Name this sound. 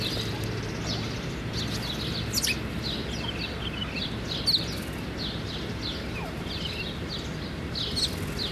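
sparrow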